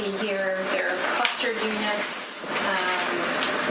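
Speech only: a woman talking steadily into a meeting-room microphone.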